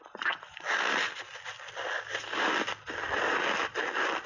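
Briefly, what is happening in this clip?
Crunching of a chunk of reshaped ice thickly coated in matcha powder, bitten and chewed with the mouth close to a lapel microphone.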